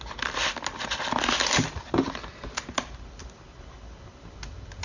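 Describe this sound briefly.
A cardboard speed-cube box being opened.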